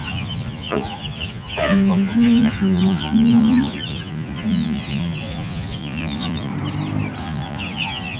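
Hmong chicken chicks peeping continually in short high cheeps, while a chicken gives a run of about six short, low clucks between about one and a half and five and a half seconds in.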